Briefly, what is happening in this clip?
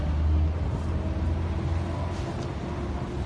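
Low, steady rumble of city street traffic.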